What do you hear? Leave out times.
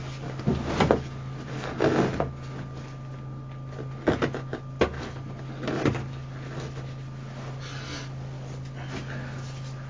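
Work with a cordless drill fastening PVC foil liner to the concrete wall of a water tank: a string of sharp knocks, clicks and clatters.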